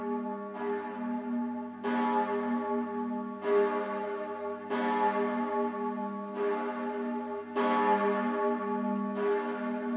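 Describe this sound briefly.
A single large cast-steel church bell, the Bochumer Verein bell of 1957 tuned to A-flat, swinging and tolling.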